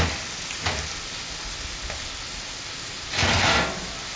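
Suckling pig roasting in an open oven, sizzling steadily, with a couple of short knocks near the start and a louder metal clatter about three and a half seconds in as the rack and tray are moved lower.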